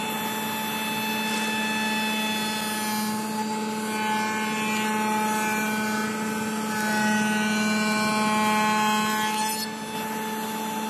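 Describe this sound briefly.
Wood shaper (spindle moulder) running with a steady hum while its cutter shapes a profile along a wooden rail fed past the fence.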